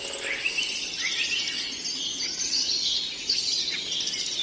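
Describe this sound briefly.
A Eurasian wren giving rapid, high-pitched scolding alarm calls, the sign of an agitated bird.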